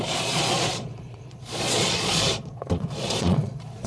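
A person shifting on a fabric dog bed in a cramped enclosure: clothing and bedding rustle twice, each time for under a second, followed by a couple of light clicks.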